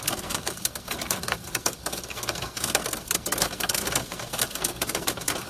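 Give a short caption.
Hail pelting a car's hood and windshield, heard from inside the car: a dense, irregular clatter of sharp ticks.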